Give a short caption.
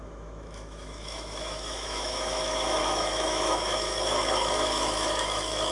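A gouge making a push cut on spinning wood on the lathe: a steady scraping hiss of the shaving over the low hum of the lathe motor.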